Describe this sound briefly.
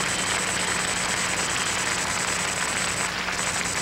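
Audience applauding steadily, a dense even clapping that holds throughout.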